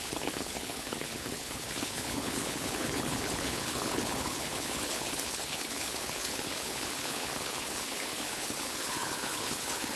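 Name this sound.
rain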